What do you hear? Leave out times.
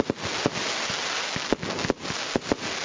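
Aerial fireworks bursting.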